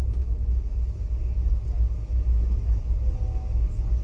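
Passenger train running at speed, heard from inside a coach through a closed window: a steady, deep rumble.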